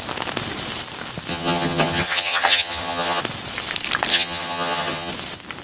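Plastic melting under heat: a soft, steady sizzling hiss with scattered small crackles and pops. It cuts off suddenly near the end.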